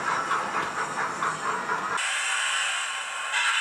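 Steam locomotive sounds from a Zimo sound decoder in a Bachmann 9F model locomotive, played through a small speaker. A rhythmic chuffing breaks off about two seconds in to a steady steam hiss, which gets suddenly louder near the end.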